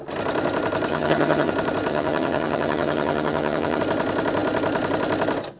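Janome computerized sewing machine stitching a seam through pieced cotton quilt fabric. It runs at a steady fast speed for about five seconds, then stops abruptly near the end.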